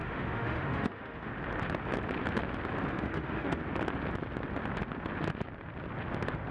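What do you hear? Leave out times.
Heavy wind noise buffeting the microphone of a motorcycle-mounted camera at road speed, with a Yamaha TDM's parallel-twin engine running underneath.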